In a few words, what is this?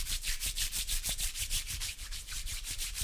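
hands rubbing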